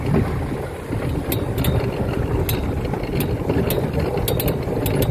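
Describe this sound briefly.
A small open cart driving.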